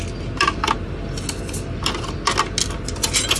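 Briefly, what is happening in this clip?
Steel tape measure being handled.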